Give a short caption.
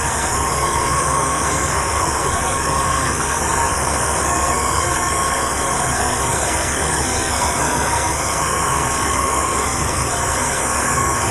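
Hand-held hair dryer running steadily: a rush of blown air with a faint, wavering motor whine.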